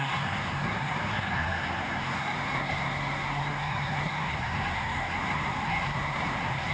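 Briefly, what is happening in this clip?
Stock Car Brasil race car's V8 engine heard from inside the cockpit at racing speed, the revs climbing and dropping again and again with gear changes and braking.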